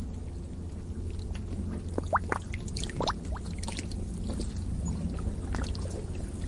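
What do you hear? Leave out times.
Lake water bubbling at the shore's edge: many small, irregular bubbling pops and gurgles over a low steady rumble.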